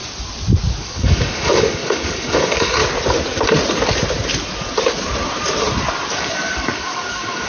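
A homemade fruit picker, a cut plastic bottle on a long wooden pole, is worked through a pear tree's branches. Leaves rustle, and the branches give a run of sharp knocks and clicks, the loudest about three and a half seconds in.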